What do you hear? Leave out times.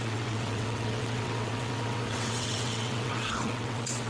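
Steady low hum.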